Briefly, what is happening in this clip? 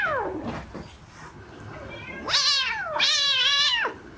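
Kittens mewing.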